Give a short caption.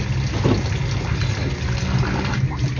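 Water running in a steady stream from a tap and splashing into a basin as peeled sugarcane stalks are rinsed under it by hand, with scattered knocks of the stalks against each other. A low steady hum sits underneath.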